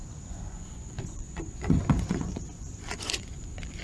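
Handling noises and short hollow knocks on a plastic sit-on-top kayak's deck as gear is moved about, the loudest knock about two seconds in.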